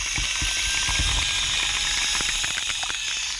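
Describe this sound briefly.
Zipline trolley pulleys whining along the steel cable.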